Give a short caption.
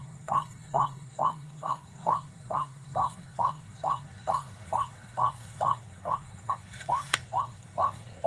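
White-breasted waterhen calling: first a fast rattling trill.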